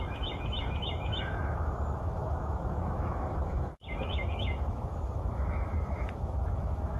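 A songbird singing a quick run of about five repeated two-part notes, then after a brief break, three more about four seconds in, over a steady low rumble of background noise.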